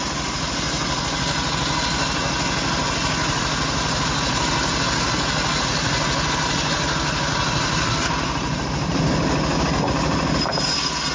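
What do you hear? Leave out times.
Home-built bandsaw mill running steadily while its blade rips a teak beam lengthwise, a constant machine hum under the hiss of the cut.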